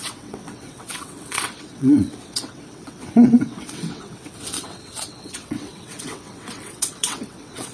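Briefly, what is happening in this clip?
Close-up eating sounds.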